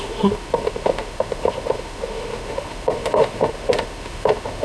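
Light, irregular clicks and taps of small plastic toy figures being handled, knocked together and set down on a tabletop, with a louder cluster of knocks about three seconds in.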